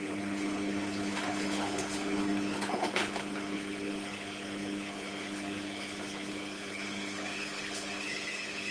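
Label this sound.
electric motor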